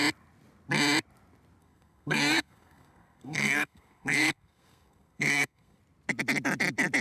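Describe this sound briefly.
Duck call blown by a hunter.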